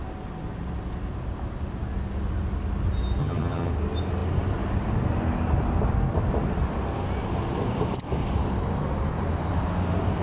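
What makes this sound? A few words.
road traffic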